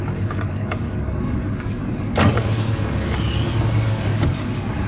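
Vehicle engine idling, heard from inside the cab as a steady low hum, with light clicks and one brief louder sound about two and a half seconds in.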